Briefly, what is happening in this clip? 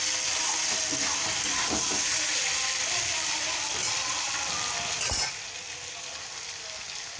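Spiced vegetables and fried eggplant sizzling in hot oil in a metal pan while a spatula stirs and scrapes them.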